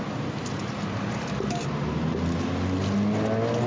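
A motor vehicle's engine nearby, rising steadily in pitch from about halfway through as it speeds up, over the soft squelching of a hand mixing gram flour batter in a steel bowl, with a few light clicks.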